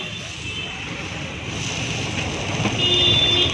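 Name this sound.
vehicle horn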